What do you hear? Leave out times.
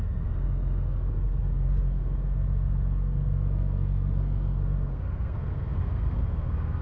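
Kenworth W900L's Cummins ISX diesel engine running at low speed, heard from inside the cab while the truck creeps through a lot.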